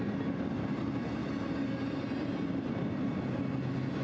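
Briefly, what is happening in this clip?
Double-stack intermodal container cars of a freight train rolling past, with a steady loud rumble and clatter of steel wheels on rail. Faint steady higher tones ride over the rumble.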